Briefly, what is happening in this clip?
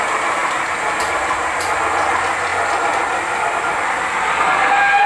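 Steady rushing running noise of model trains on the layout, with a few faint clicks.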